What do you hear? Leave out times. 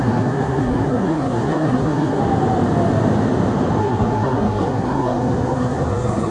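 JR Central 313 series and 211 series electric train standing at the platform, giving a steady even running noise from its on-board equipment.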